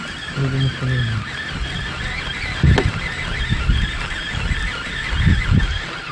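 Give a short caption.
A few sharp knocks and thumps on a fishing boat.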